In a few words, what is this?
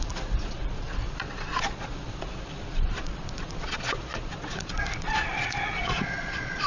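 drill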